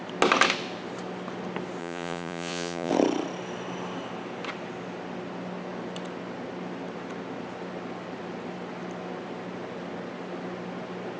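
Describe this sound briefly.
Steady hum of a fan or air-conditioning unit, an unbroken drone with a low tone.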